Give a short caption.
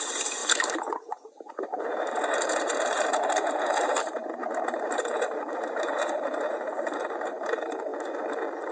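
Steady rushing water noise picked up by an underwater camera.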